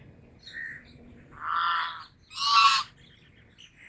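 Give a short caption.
White domestic geese honking.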